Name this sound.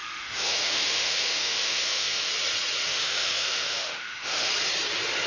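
balloon burner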